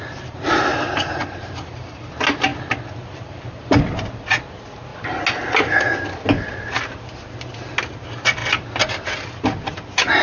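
A rusted brake drum on a 1950 Dodge Coronet being worked back and forth to break it loose from the hub: scattered metal clunks, rattles and brief scraping, with a sharper knock about three and a half seconds in. The drum is stuck fast, likely never off since new.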